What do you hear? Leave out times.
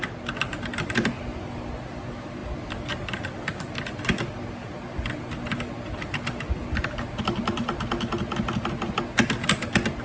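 Typing on a white compact mechanical keyboard: quick runs of keystroke clacks, broken by short pauses.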